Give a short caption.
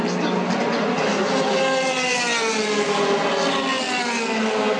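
DTM touring cars' 4.0-litre V8 racing engines running at full race revs, one car after another: the engine note falls as each car brakes into the corner and climbs again as it accelerates away, over and over with no break.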